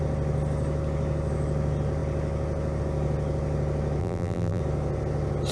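Toyota Vitz three-cylinder engine idling steadily at a raised cold-start idle of about 1,450 rpm, the revs slowly settling. It has a freshly cleaned throttle body and mass airflow sensor.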